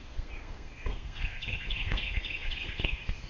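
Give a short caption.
Outdoor ambience.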